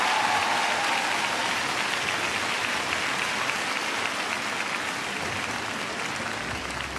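Large arena audience applauding after a figure skating performance, a dense steady clapping that slowly dies down.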